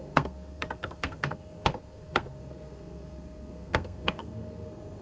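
Keystrokes on a computer keyboard, about fifteen in all, tapped singly and in short quick runs with pauses between, over a faint steady tone.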